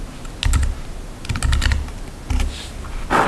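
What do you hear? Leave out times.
Typing on a computer keyboard in short bursts of keystrokes.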